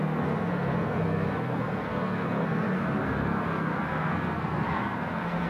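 Steady city street traffic noise, with vehicle engines running and a low hum underneath.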